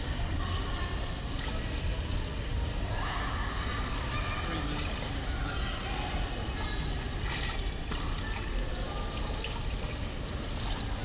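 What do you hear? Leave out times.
Water trickling steadily into the slotted overflow gutter at the pool's edge, with faint talk in the background.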